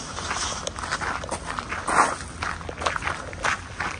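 Footsteps crunching on a gravel path at a steady walking pace, about two steps a second, with the loudest step about two seconds in.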